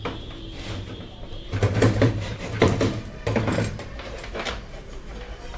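Hands handling an opened CRT television's plastic cabinet, chassis and wiring: a string of irregular clicks and knocks, busiest in the middle.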